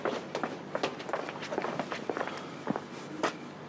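Footsteps of two people walking on stone steps and paving: quick, irregular, sharp steps that thin out and stop about three seconds in.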